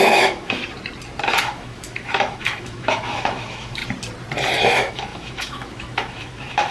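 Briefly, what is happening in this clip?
Close-up eating sounds.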